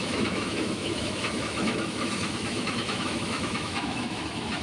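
Tractor-driven Panesar paddy thresher running steadily, a dense continuous mechanical rattle as grain passes through onto the sieve.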